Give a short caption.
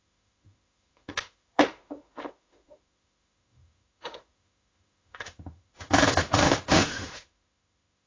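Cordless drill run in short bursts, backing out screws from the housing of a truck camper's crank lift mechanism.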